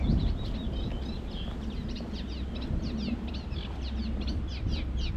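A small songbird singing a long, fast stream of short high chattering notes, several a second, with a steady low rumble underneath.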